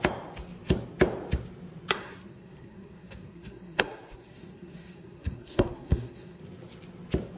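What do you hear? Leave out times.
A cleaver chopping ground pork and salted fish on a thick wooden chopping board, mincing them together. The strikes come in quick runs of several blows with short pauses between.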